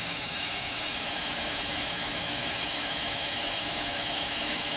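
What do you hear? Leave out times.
Homemade bandsaw mill sawing through a large elm log: the steady run of the motor and band blade under a strong hiss of sawdust being thrown out.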